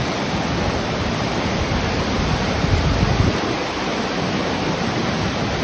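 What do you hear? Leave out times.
A small river swollen into a flood torrent, its fast brown water rushing and churning in a loud, steady roar of white water.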